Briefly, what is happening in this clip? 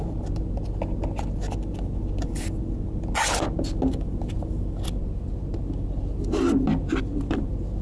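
Handling noise from a cardboard phone box and a paper leaflet being moved about on a wooden table: light rustles, scrapes and small taps over a faint steady low hum.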